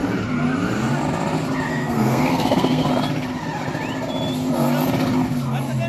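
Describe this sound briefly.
A car engine revving hard and repeatedly, its pitch swinging up and down, as the car spins its rear tyres in a burnout and drift. The tyres screech and skid throughout.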